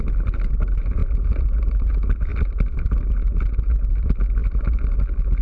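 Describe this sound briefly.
Steady, loud rumble and rattle of a camera-carrying rider or machine travelling over a rough dirt and gravel track, with no clear engine note.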